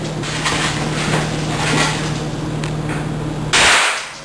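A small home-made explosive charge goes off with a single sharp bang near the end, after a few seconds of low, steady background noise with a faint hum.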